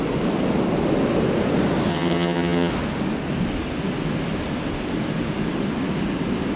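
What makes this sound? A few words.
surf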